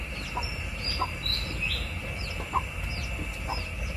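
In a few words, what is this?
rooster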